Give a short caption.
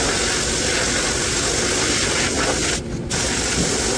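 Sandblast cabinet's blasting gun hissing steadily as the compressed-air stream of abrasive strips old rust and paint from steel mower parts.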